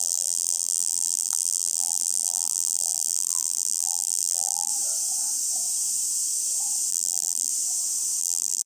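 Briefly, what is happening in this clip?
Steady, high-pitched insect drone, with faint voices of people underneath.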